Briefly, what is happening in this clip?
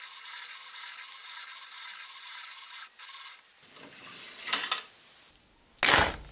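LEGO Technic wire-bending machine's electric motor and gear train whirring as it bends wire.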